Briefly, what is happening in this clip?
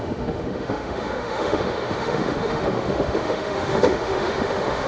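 LiuGong 777A backhoe loader's diesel engine running and revving up and down under load as the loader bucket works.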